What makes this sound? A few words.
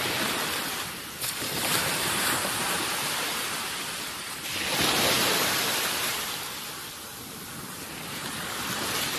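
wind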